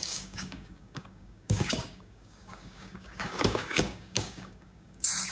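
Oracle cards being laid out and slid across a wooden tabletop by hand: a few faint, short brushing and tapping sounds, with a brief hissing slide near the end.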